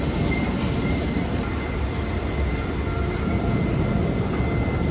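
Steady low rumble of a moving vehicle, which cuts off abruptly near the end.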